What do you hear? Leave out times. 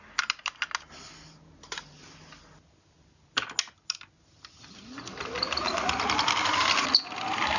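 Plastic and die-cast toy ambulances being handled, with many small clicks and taps.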